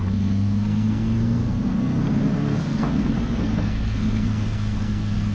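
Turbocharged Nissan KA24DET 2.4-litre four-cylinder engine running at a steady cruise, heard from inside the car's cabin as a loud, even low drone.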